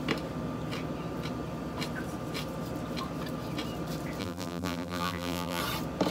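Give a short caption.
Chef's knife slicing a nori-wrapped sushi roll on a bamboo cutting board: scattered sharp clicks and light scrapes of the blade meeting the board, a few louder, over a steady low hum.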